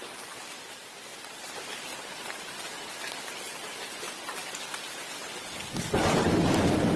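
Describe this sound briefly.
Steady rain falling, with rolling thunder.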